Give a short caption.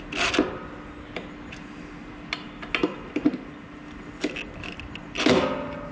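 Cordless drill driving a screw through a metal bracket into a wooden post.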